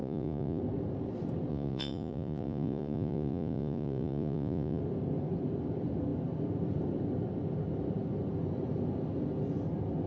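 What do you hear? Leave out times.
Propane forge burner running with a steady low rushing sound.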